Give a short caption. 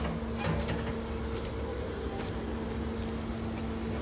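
Volvo excavator's diesel engine running steadily while the machine tears down a brick and concrete-block building, with crashing and clattering of falling masonry and timber.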